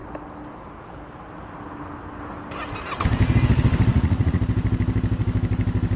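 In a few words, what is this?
motorcycle engine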